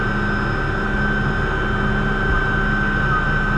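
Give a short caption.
McDonnell Douglas MD500C helicopter running steadily, heard from inside the cockpit as it flies low over grass. Its turbine engine gives a constant high whine over a fast, even beat from the rotor.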